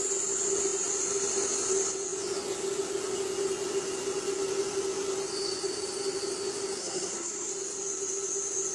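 Jet airliner in flight with its landing gear extended: a steady rush of air with a steady hum and a high whine. The whine drops in pitch about five seconds in and rises again about two seconds later.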